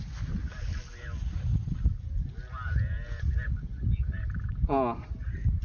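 Wind rumbling on the microphone, with a few short fragments of a man's voice, the clearest a rising syllable near the end.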